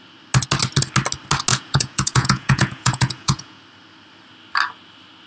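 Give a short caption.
Typing on a computer keyboard in uneven bursts.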